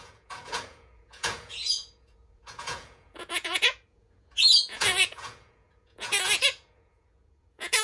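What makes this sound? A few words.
parrot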